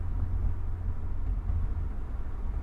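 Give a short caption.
Steady low road and engine rumble of a car driving, picked up by a dashcam inside the car.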